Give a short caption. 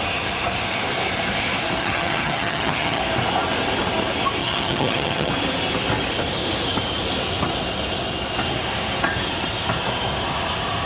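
Great Western Railway Hall-class two-cylinder 4-6-0 steam locomotive No. 4953 Pitchford Hall moving slowly.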